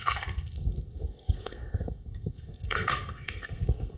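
Small plastic parts bags crinkling as capacitors are handled, in two short bursts: one at the start and a louder one about three seconds in, with light handling noise between.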